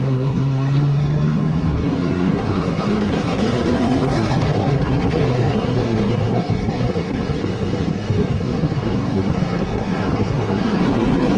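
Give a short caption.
Turbocharged 430 PS Opel Ascona engine heard from on board, revving up and down in repeated rises and falls of pitch.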